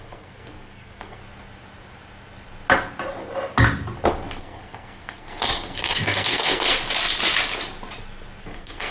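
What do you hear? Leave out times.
Plastic shrink-wrap and cardboard of a trading-card hanger box being torn open and handled.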